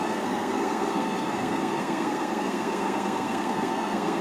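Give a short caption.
Tractor engine running steadily at one constant speed while the trailer's hydraulics hold the tipping body raised, with a steady hum and no change in pitch.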